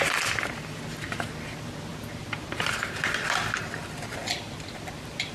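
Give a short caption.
Water poured into a glass tumbler over a tea bag and a dried lime slice, among several short bursts of clinking and knocking as ice and glass are handled.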